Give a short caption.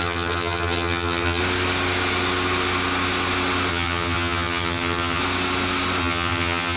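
Blower fan of an inflatable lawn decoration running steadily, a constant mechanical hum with a few steady tones.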